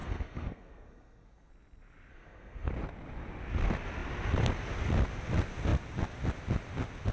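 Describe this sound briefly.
Onboard sound of a radio-controlled model plane in flight.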